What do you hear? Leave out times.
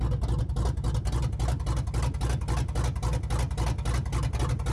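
383 stroker small-block V8 with a big cam running with a choppy, pulsing idle.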